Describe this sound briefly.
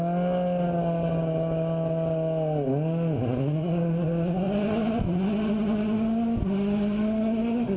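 Citroën DS3 WRC rally car's 1.6-litre turbocharged four-cylinder engine accelerating up a gravel road, its pitch climbing and dropping with quick gear changes.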